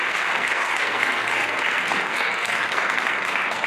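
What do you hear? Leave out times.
A large audience applauding, loud and sustained.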